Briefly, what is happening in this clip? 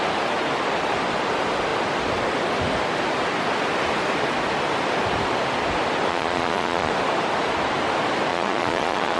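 Steady rushing of a fast river, an even wash of water noise, with a few scattered low bumps.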